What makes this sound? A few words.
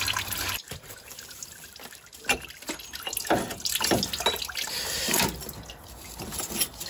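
water pump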